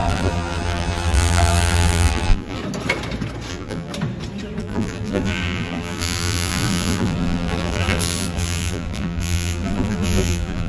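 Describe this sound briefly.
Automatic wire crimping and connector housing assembly machine running, with repeated short hissing bursts and clicks from its moving parts.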